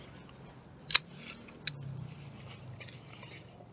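Two sharp snaps, about a second in and then just under a second later, as leafy vegetable stems are picked by hand, over a faint low hum.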